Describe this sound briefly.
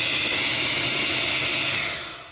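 Electric mixer running steadily, beating egg, sugar and flour batter for a sponge roll into a thick, mousse-like mix.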